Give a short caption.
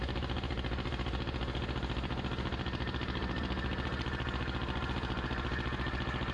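A heavy engine idling steadily.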